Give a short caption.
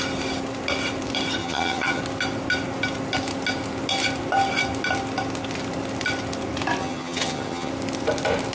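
A spatula stirs and turns boiled rice in a non-stick kadhai, knocking and scraping against the pan with frequent light clicks, over a steady sizzle of hot oil as the chicken-frying oil is mixed into the rice.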